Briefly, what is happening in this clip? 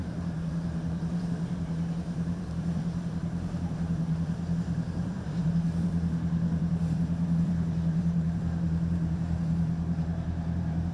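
Inboard boat engines running steadily at slow cruising speed, a low even drone that swells and eases slightly.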